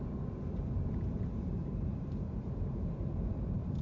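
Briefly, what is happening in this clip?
Car in motion heard from inside the cabin: a steady low rumble of road and engine noise.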